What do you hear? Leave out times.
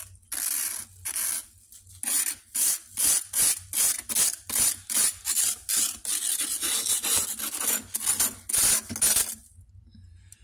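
Frost being scraped off the inside of a freezer.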